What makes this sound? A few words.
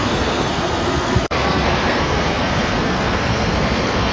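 waterfall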